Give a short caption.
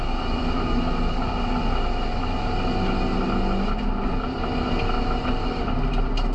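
Seat Leon Supercopa MK1 race car's turbocharged four-cylinder engine at full throttle, heard from inside the stripped cabin: the pitch climbs and drops back again and again as the driver accelerates and shifts gears, with road and tyre noise underneath.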